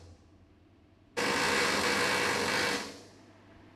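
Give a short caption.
Power drill running into the steel bolts of a tank's turret ring.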